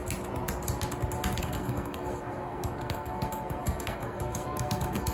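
Typing on a compact wireless Bluetooth keyboard with round keys: a quick, uneven run of quiet key clicks.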